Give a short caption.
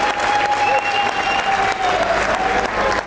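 Audience applauding, dense clapping.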